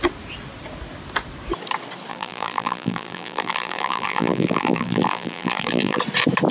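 A paper panel air filter being worked out of its plastic air box on a Renault Clio 1.5 dCi: a few scattered plastic clicks at first, growing into a busy run of clicks, knocks and rustling scrapes that is loudest near the end.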